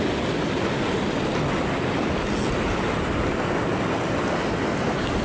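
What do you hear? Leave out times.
Steady rushing of a high river swollen with snowmelt, its water pouring through rapids in an even, unbroken wash.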